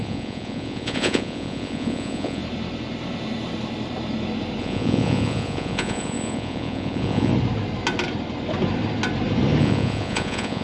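Flatbed truck loaded with hay reversing slowly, its engine running steadily. A few sharp clicks sound over it, one near one and a half seconds in and several more near the end.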